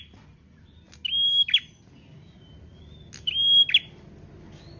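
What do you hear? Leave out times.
Prenjak calling.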